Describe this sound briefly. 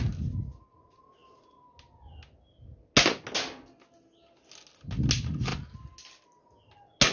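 Plastic toy guns being cocked and fired.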